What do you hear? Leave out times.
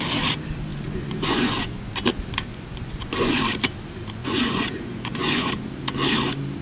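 Round file rasping across the cutter teeth of a blunt, worn chainsaw chain, sharpening it by hand.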